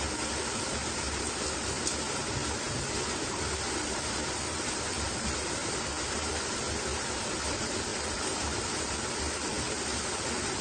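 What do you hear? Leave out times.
Steady, even rushing noise of the outdoor surroundings, with no distinct events.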